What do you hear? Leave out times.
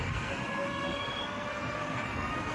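Electric rickshaw's motor whining over road rumble, several tones rising slowly together in pitch as it gathers speed.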